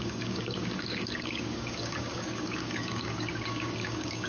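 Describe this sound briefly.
Water trickling and dripping from the leaf-shaped spout of a ceramic cat fountain into its bowl of water, a steady stream of small splashes over a constant low hum.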